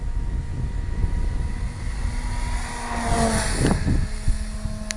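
Small electric radio-control foam canard plane's motor and propeller whining overhead. Its pitch slides down as it passes close about three seconds in. Steady wind rumble on the microphone runs underneath.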